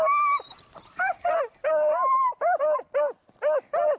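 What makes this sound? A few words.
beagle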